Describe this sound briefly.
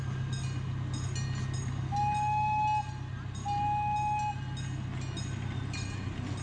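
Miniature amusement-park train passing, with a steady low engine hum and a rapid, regular clicking from the running gear.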